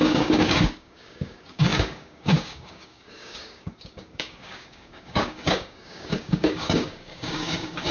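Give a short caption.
A folding knife slicing through packing tape on a cardboard box.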